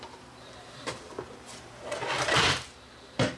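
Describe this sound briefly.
Black plastic case of a Videonics Titlemaker being handled and taken apart with a screwdriver.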